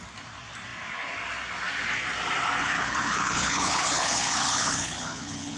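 An aircraft passing overhead: its engine noise swells over a few seconds, is loudest about three and a half to four and a half seconds in, then fades away.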